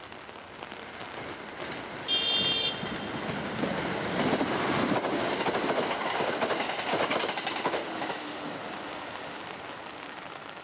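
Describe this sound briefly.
Steady rain falling on the tracks.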